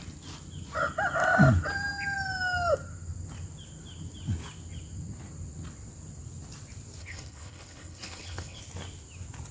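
A rooster crowing once, starting about a second in and lasting about two seconds, ending on a long held note that falls away.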